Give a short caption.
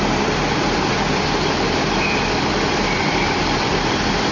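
Diesel passenger train idling at the platform: a steady engine hum with an even rush of noise, unchanging throughout.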